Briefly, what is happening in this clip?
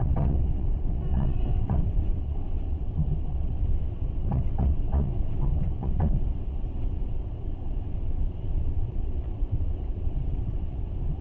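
Passenger train carriage running along the rails, heard from inside: a steady low rumble with scattered knocks and rattles from the wheels and car body.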